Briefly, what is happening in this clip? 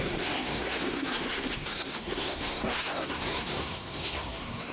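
High-pressure water jet from a pressure washer hissing steadily as it sprays a Honda Activa scooter's plastic body panels, splashing onto the wet concrete floor.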